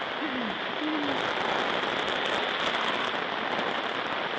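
Steady rain falling, a dense even patter with a crackly edge, and a man's voice giving two short falling sounds in the first second and a half.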